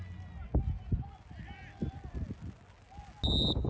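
A few dull thuds of a soccer ball being kicked on grass, the loudest about a second in, under faint distant shouts from the pitch. Near the end a brief high referee's whistle sounds as louder sideline noise comes back.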